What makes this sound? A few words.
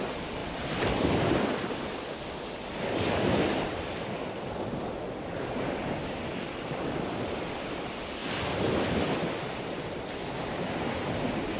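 sea waves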